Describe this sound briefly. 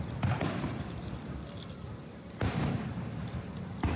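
Aerial fireworks shells bursting: about six sharp booms at uneven intervals, each with an echo trailing after it.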